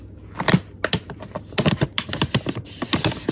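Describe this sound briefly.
Paper envelope being handled.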